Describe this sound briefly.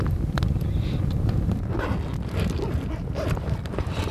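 Wood fire crackling in a steel mesh fire pit, with many short scattered pops, over a steady low rumble of wind on the microphone.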